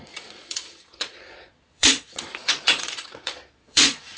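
Click-type torque wrench on ARP crankshaft main-cap bolts giving sharp clicks about every two seconds, with faint ratchet ticking between them. Each click marks a bolt reaching its final 60 ft-lb (82 Nm) torque.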